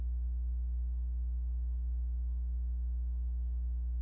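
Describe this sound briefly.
Steady electrical mains hum: a constant low hum with a ladder of fainter buzzing overtones above it, unchanging throughout.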